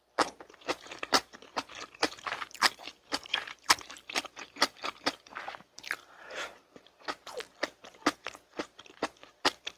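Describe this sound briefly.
Close-miked chewing and crunching of spicy jjolmyeon: chewy noodles with raw shredded carrot, cucumber and cabbage, with dense irregular wet clicks throughout.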